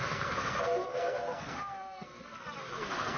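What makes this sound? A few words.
steam train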